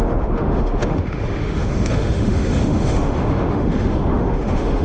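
Wind buffeting the microphone of a camera on a downhill mountain bike running fast down a dirt and gravel trail, mixed with the rumble and rattle of the tyres and bike over rough ground. A few sharp clicks and knocks sound through it.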